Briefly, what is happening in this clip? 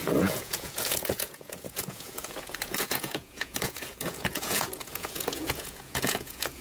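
Packing tape being cut and torn off a cardboard shipping box, with crinkling tape and cardboard flaps scraping and rustling as the box is opened, in irregular bursts.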